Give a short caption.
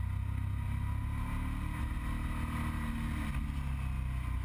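Yamaha TDM 900's parallel-twin engine running under way, its pitch rising and falling repeatedly as the bike accelerates and eases off.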